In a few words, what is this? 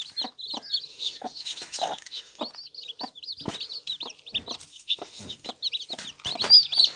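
chicks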